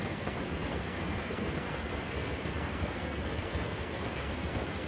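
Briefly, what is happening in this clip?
Small mountain stream pouring over a low rocky cascade: a steady, unbroken rush of water.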